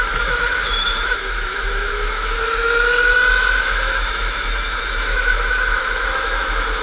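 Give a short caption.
Electric indoor go-kart's motor whining as it laps.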